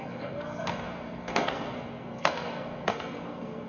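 Players high-fiving: about five sharp hand slaps spread through the few seconds, the loudest about one and a half seconds in, over a background of voices.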